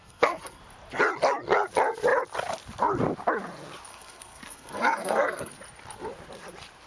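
A dog barking: short, excited barks in quick runs of several a second, with a lull of about a second a little past the middle.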